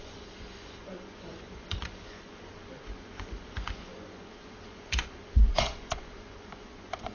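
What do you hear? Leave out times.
Computer keyboard keys and clicks pressed at an irregular pace.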